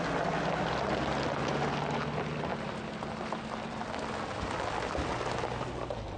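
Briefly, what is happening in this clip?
A vehicle passes close by.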